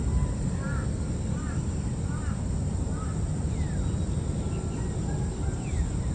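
Outdoor evening ambience: a steady low rumble with faint, short bird chirps scattered through it and a couple of thin downward-sliding whistles.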